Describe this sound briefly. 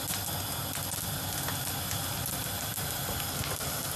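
A thin Somali pancake frying in a pan on a gas stove, with a faint steady sizzle.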